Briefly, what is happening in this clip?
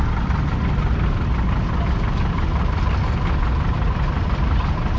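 Vintage tractor engine idling steadily with a heavy low rumble.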